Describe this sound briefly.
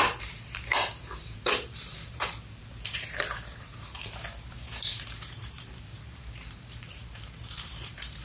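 Slime with foam beads mixed in being squished, stretched and kneaded by hand: irregular sticky clicks, pops and crunchy crackles.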